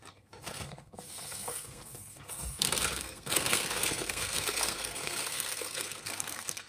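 Plastic mailer bag rustling as it is pulled away, then crumpled and scrunched in the hands from about two and a half seconds in, the loudest and densest crinkling.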